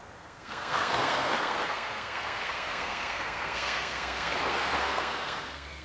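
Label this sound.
ocean waves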